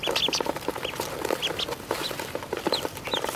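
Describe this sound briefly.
A brood of ducklings peeping: many short, high chirps in quick clusters, overlapping one another.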